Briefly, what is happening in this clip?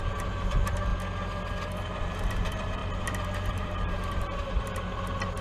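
Tow truck engine running at a steady speed while its winch pulls on the cable, a steady whine over a low rumble.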